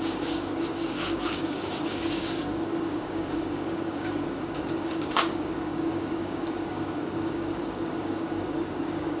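Foam packing wrap crinkling as it is pulled off a plastic petri dish, over a steady low hum. A sharp click about five and a half seconds in as the dish is handled, and a few more light clicks near the end.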